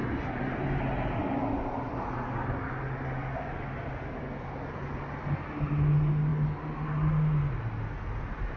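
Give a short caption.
City street traffic.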